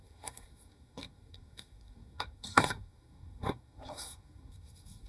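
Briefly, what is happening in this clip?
Small plastic clicks and taps as a Stabilo Boss highlighter is handled and set down.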